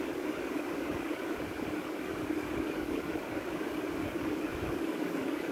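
Potato patties sizzling as they shallow-fry in a little oil in a nonstick pan, over a steady low hum.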